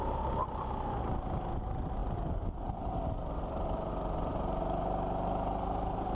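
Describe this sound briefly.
Rental go-kart engine running under throttle, heard close up from the driver's seat.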